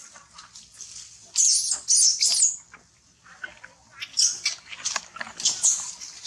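Macaques giving short, shrill, high-pitched squeals. The loudest are three in quick succession about one and a half seconds in, and more scattered squeals follow later.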